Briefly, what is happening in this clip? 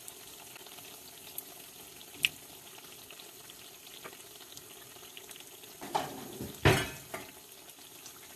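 Batter-coated potato slices deep-frying in hot oil in a small nonstick pan: a steady sizzle with scattered crackling pops.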